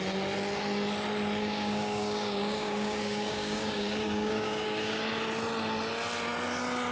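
Compact diesel pulling tractor's engine running at full throttle under load as it drags a weight-transfer sled, its pitch rising slowly. Right at the end the throttle is cut and the engine note drops away sharply.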